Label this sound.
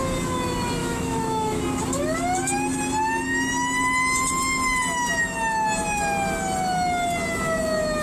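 fire engine siren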